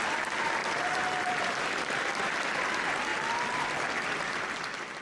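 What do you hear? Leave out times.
Audience applauding after a choir performance.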